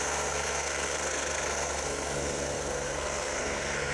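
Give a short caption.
BK117 C-2 twin-turboshaft helicopter lifting off from a hover and climbing away, engines and rotors running steadily at take-off power.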